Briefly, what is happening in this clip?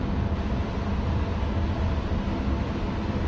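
Steady running noise inside the driver's cab of an NS ICM electric multiple unit under way: a constant low rumble with a steady hum.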